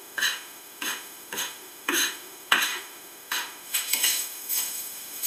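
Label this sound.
kitchen utensils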